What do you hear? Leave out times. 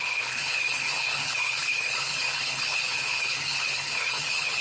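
Varia VS3 electric coffee grinder with 38 mm conical burrs grinding coffee beans on a fine setting: a steady motor hum under a higher grinding whine.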